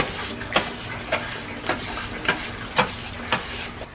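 A small stiff-bristled hand brush scrubbing a sliding door's metal track: a steady run of short scratchy strokes, about two a second.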